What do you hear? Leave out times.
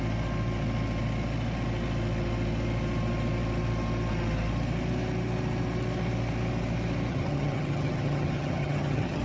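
Kubota compact tractor's diesel engine running steadily under the operator, loud and close.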